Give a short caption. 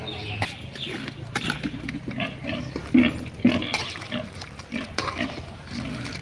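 Metal spatula stirring and scraping chicken curry in a metal pan, knocking against the pan a few times.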